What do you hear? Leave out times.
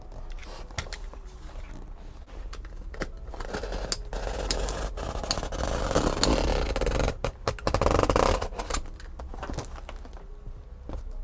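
Cardboard box being cut open with a box cutter: the blade scraping through packing tape, tape and cardboard tearing, and the box being shifted and handled.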